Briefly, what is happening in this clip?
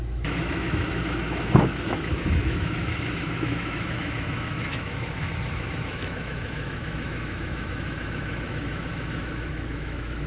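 Toyota Fortuner diesel engine idling steadily as a low hum.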